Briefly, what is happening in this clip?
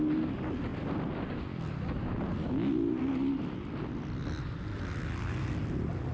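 Motocross bike engine heard close up from onboard, revving up and falling back several times as the bike is ridden hard round the track, over a constant rushing noise.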